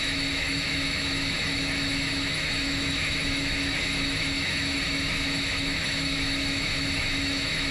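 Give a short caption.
A 10-inch FPV quadcopter's motors and propellers running steadily in flight: a constant hum and whine that holds the same pitch throughout.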